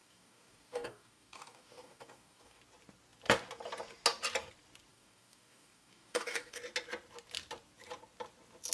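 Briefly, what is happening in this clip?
Sheet-metal top cover of a server power supply being pried with a screwdriver and lifted: scattered metallic clicks and scrapes.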